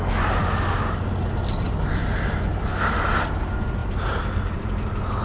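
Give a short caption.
Harley-Davidson V-twin engine running at low revs as the motorcycle rolls slowly and comes to a stop, a steady low rumble.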